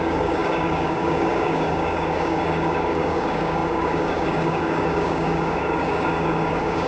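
Marvel Series 8 Mark II vertical bandsaw running without a workpiece, its 2 HP motor and band drive turning the blade while the saw head feeds: a steady mechanical hum with several steady tones.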